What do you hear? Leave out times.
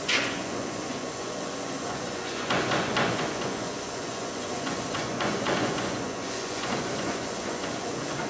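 Scotch-Brite pad scuffing a chrome truck grille, a rough rubbing, with a handful of sharp knocks from the grille against the wooden work table.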